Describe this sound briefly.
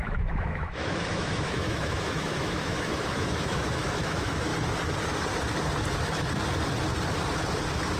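Small stream running.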